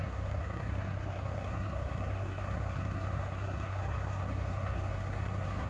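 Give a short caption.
Diesel tractor engine idling steadily with a low, rhythmic throb.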